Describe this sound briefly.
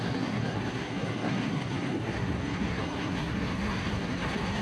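Long freight train of covered bogie hopper wagons rolling past with steady wheel-and-rail noise.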